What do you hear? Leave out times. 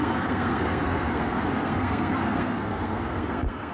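Floodwater pouring over concrete weir and spillway steps: a steady rushing noise.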